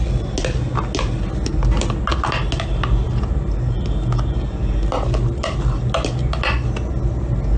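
Thin plastic tub of curd crackling and clicking as it is squeezed and flexed to empty it into the bowl, with a spoon scraping and tapping inside it near the end. The clicks are sharp and irregular, about a dozen in all.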